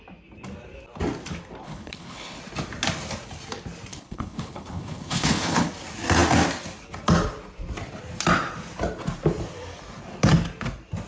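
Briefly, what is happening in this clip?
Cardboard shipping box being opened by hand: packing tape slit and torn, cardboard flaps pulled back, and an inner carton slid out and set down, an uneven run of sharp rustles, rips and knocks.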